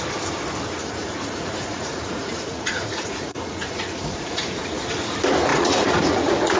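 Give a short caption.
Spaghetti simmering in a little starchy cooking water in a steel pan, bubbling steadily, with a few louder bursts of bubbling as it cooks down.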